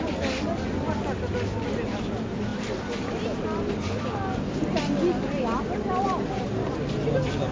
Piața Sfatului, Brașov, Romania - 2016 Christmas in Brasov - Christmas Fair 1
A recording of a Christmas fair in the man square of the city, back in a time where many people could get crowded together...and when coughs didn't freak anyone out :) Recorded with Superlux S502 Stereo ORTF mic and a Zoom F8 recorder.
România